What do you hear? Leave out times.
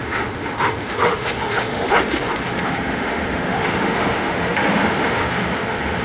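Giant Schnauzers barking in play.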